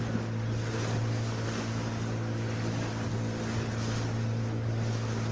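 Small boat's engine running at a steady pitch with a low hum, over the continuous rush of water and wind.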